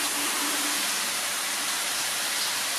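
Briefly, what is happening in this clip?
Garden hose spray nozzle on a soft mist setting, hissing steadily as it showers water onto a car's painted bonnet.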